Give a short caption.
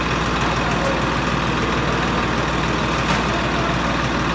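Swaraj 969 FE tractor's diesel engine running steadily under load while pulling a tree trunk on a chain.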